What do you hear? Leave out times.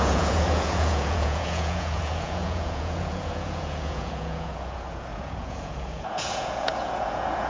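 Heavy fire appliances going by close at speed.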